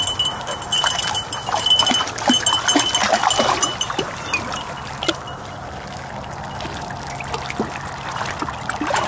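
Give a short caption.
Dogs splashing in shallow water and rustling through reeds, with a light metallic jingling like small bells or collar tags.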